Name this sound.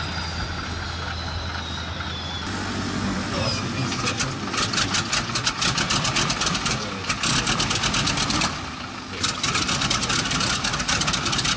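radial aircraft engine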